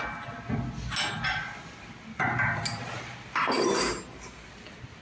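Metal clinks from a hex key and the steel parts of a can sealing machine's seaming-roller holder as the roller gap is set. There are about four sharp knocks, each with a short ringing tone, the loudest a little before three and a half seconds in.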